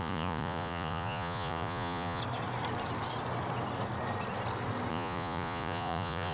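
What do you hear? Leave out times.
Small songbirds chirping.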